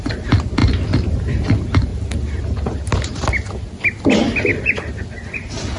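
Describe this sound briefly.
Ducklings peeping softly.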